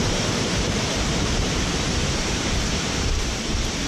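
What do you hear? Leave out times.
Steady rush of a tall waterfall, about 60 metres high: a constant, even roar of falling water.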